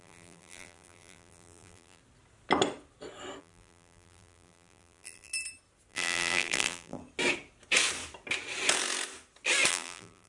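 Cordless drill-driver running in a string of short bursts, driving socket-head cap screws into a steel frame. Before it come a sharp knock and a light metallic clink as the parts and screws are handled.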